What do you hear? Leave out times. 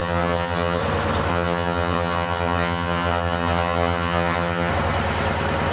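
Scania 450 V8 diesel truck engine running close by.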